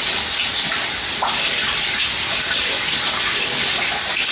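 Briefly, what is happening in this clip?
Kitchen faucet running into a stainless steel sink while hands are washed under it. There is a short knock.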